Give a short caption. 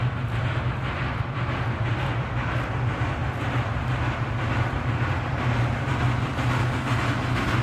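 Western Maryland Scenic Railroad 1309, an ex-Chesapeake & Ohio 2-6-6-2 articulated steam locomotive, working hard with a rapid, steady beat of exhaust chuffs that grows louder as it approaches and is loudest as it passes.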